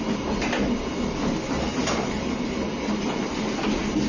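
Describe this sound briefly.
Passenger train's carriage running along the track, heard from on board.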